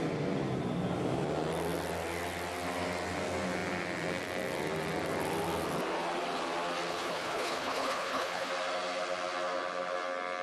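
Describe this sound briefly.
A pack of 115cc automatic race scooters running hard, several engines overlapping at a high pitch that rises and falls as riders accelerate, back off and pass by.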